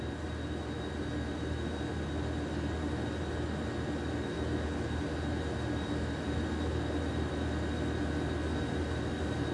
Sound effects > Other mechanisms, engines, machines
Vending Machines in Hotel
Droning buzz of vending machines in a hotel vending area. Recorded in Cleveland, Ohio.
buzz, hotel, machine, mechanical, motor, vending